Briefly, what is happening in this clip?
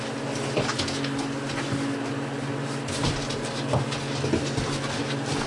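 Upholstered foam back cushion being fitted into an RV dinette seat: a handful of short knocks and bumps as it is pushed into place.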